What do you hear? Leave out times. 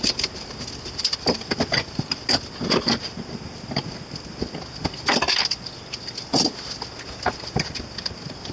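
Metal bar clamps being handled, set and tightened on an end-grain cutting board glue-up: irregular clicks, clanks and knocks of clamp bars, jaws and trigger handles against each other and the wood. A faint steady high whine runs underneath.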